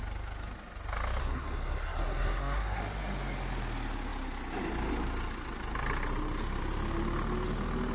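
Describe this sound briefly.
Hindustan 80 tractor's diesel engine running, speeding up and slowing so that its pitch rises and falls, with a few abrupt breaks.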